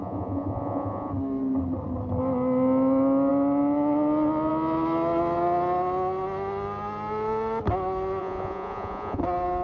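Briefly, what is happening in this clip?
Kawasaki ZX-25R's 249 cc inline-four engine through a Leo Vince GP Corsa Evo short full-system exhaust, loud and high-revving. It is accelerating up through the gears, its pitch climbing and dropping sharply at each upshift.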